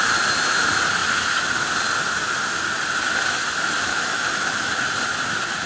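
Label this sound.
wind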